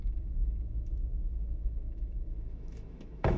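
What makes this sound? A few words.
van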